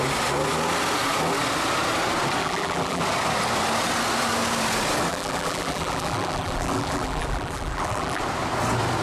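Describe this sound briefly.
Tatra 813 8x8 truck's air-cooled V12 diesel engine running loud under heavy load, revving up and down again and again as the truck works through deep mud.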